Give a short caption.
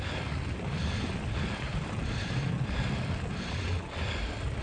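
Mountain bike tyres rumbling and knocking over the slats of a wooden boardwalk, with the bike rattling and wind buffeting the microphone.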